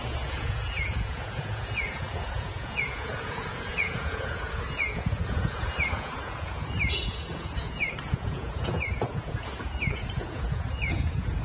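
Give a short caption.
Japanese audible pedestrian crossing signal (Rikuun No. 21 type) sounding its bird-like 'piyo-piyo' cue.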